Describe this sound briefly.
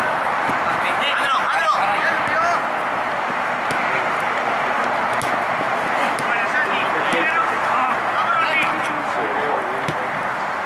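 Distant shouting of players calling out across an outdoor football pitch during play, in several short bursts over steady open-air background noise.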